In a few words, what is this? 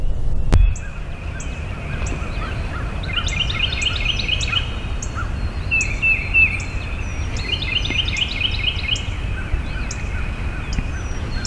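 animal calls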